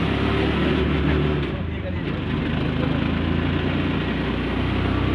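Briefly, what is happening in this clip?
An auto-rickshaw's engine running steadily as it drives along the road, heard from inside the open cabin with road and wind noise.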